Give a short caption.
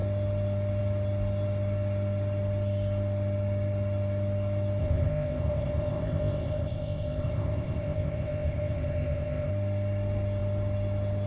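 Primus RS16 commercial front-load washing machine running.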